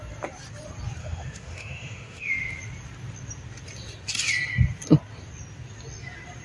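Birds calling: a few short calls that glide down in pitch, the loudest about four seconds in. Two short low thumps follow about four and a half seconds in.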